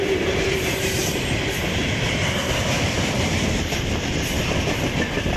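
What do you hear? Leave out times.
Long freight train of tank cars, gondolas and flatcars rolling past close by: a steady rumble and rattle of steel wheels on the rails, with repeated clicks as the wheelsets cross rail joints.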